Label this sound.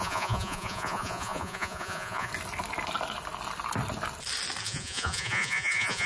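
frying egg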